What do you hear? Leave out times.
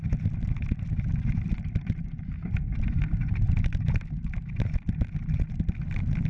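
Mountain bike rattling and clattering over a loose rocky track: a steady low rumble shot through with many small knocks and clicks.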